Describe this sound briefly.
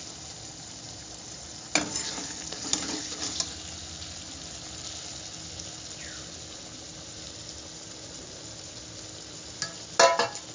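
Spice paste sizzling in oil in a metal kadai while a metal spatula stirs and scrapes it: the masala is being fried down.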